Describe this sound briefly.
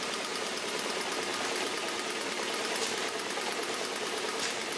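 Multi-needle embroidery machine stitching into a baseball cap.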